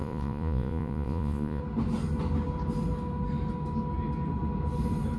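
Moscow metro train running on the rails: a steady low rumble of the wheels and running gear, with a constant high whine held throughout.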